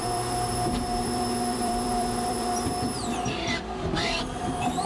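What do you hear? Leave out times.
CNC machine turning steel: a steady high whine over a busy mechanical rumble.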